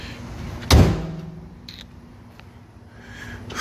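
The hood of a Nissan 350Z being slammed shut once, about a second in: a single sharp thunk with a short ring-out afterwards.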